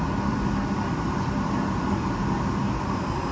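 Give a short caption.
Steady cabin noise inside a Boeing 757-200 on the ground after landing.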